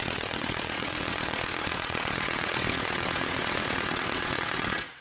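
Milwaukee 2767-20 M18 half-inch high-torque impact wrench hammering continuously under load on a bolt for about five seconds, then stopping abruptly.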